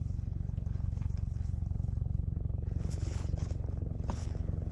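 Rescue helicopter's rotor beating in a fast, steady pulse over a low engine hum.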